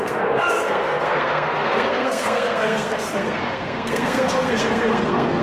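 A room of people applauding, with a man's voice carrying on under the noise and becoming clearer near the end.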